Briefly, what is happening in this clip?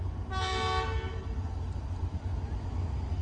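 Diesel locomotive horn signalling the train's departure. A long blast ends as the sound opens and fades away.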